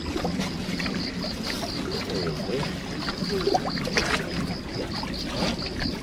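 Small lake waves lapping and splashing against shoreline rocks, with a steady, pulsing high-pitched buzz.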